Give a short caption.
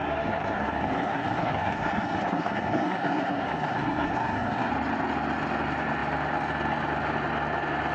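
Kubota BX25 compact tractor's three-cylinder diesel engine running steadily under load, driving a PTO snowblower through heavy, wet snow.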